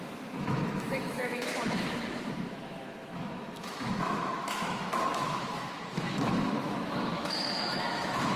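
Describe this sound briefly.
A handball hitting the walls and hardwood floor of an enclosed court, with thuds echoing in the room, amid talking. A few short, high sneaker squeaks on the wooden floor.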